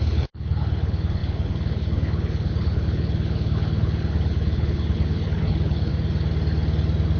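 A narrowboat's diesel engine running steadily at low revs with an even low beat, heard inside a brick canal tunnel. The sound drops out for a moment about half a second in, then carries on unchanged.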